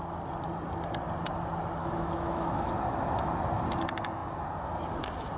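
Strong wind blowing past, a steady rushing noise, with a faint low hum that fades out about halfway through and a few light clicks.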